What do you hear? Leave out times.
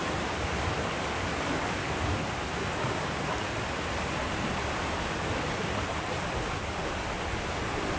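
Waterfall pouring: a steady, even rush of falling water that never changes.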